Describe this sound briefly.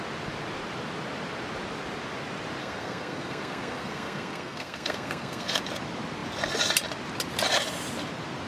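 Steady rushing of a river.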